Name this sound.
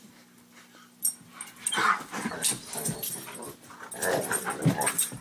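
wolfdog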